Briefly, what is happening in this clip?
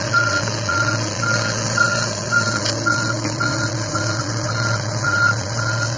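Hitachi mini excavator travelling on its tracks, its diesel engine running steadily under a continuous, evenly spaced travel-alarm beep.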